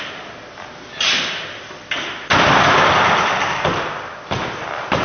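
A heavy wooden door slams shut with one loud bang that echoes and dies away through a large hall, after a couple of smaller knocks from the door. A steady run of footsteps follows.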